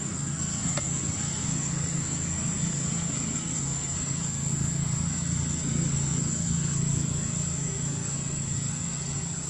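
Steady low engine hum, like a motor vehicle idling, growing a little louder after the middle, under a continuous thin high-pitched whine.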